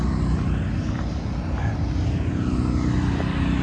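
A steady low engine drone with a hiss of noise above it, from motor traffic or an aircraft.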